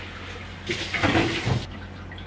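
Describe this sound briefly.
Kitchen handling sounds while a smoothie is made: scattered clinks and knocks of dishes, a glass blender jar and utensils, and liquid poured into the jar, over a steady low hum.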